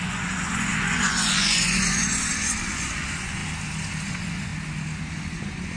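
Motor vehicle traffic: a steady low engine hum, with a vehicle passing that swells and fades about two seconds in.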